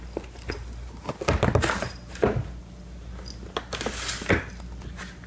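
A cat high on silvervine rubbing and scraping its face against a corrugated cardboard claw scratcher. The result is irregular scratchy rustles and sharp clicks, the loudest click about two seconds in.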